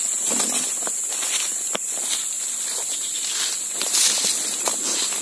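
Footsteps on dry leaf litter and brushing through undergrowth, irregular soft crunches and rustles, over a steady high-pitched drone of insects.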